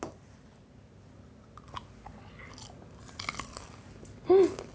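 Chewing and crunching of deep-fried chicken gizzards in a crisp batter coating: scattered crunches, a quick cluster of them about three and a half seconds in. Near the end comes one brief vocal sound, the loudest thing heard.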